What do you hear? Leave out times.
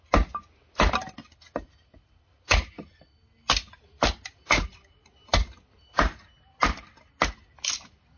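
Hatchet splitting kindling on a log chopping block.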